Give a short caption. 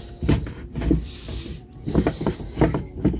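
Wooden chair leg being screwed by hand into a threaded insert in the seat.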